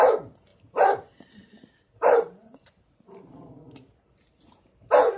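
A dog barking in the background: a quick pair of barks, two single barks about a second apart, then a pause and another quick pair near the end.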